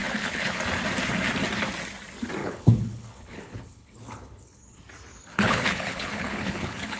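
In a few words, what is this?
plaster mixing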